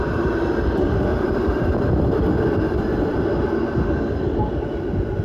Soundscapes > Urban
ratikka1 copy
The tram driving by was recorded In Tampere, Hervanta. The sound file contains a sound of tram driving by. I used an Iphone 14 to record this sound. It can be used for sound processing applications and projects for example.
traffic, tram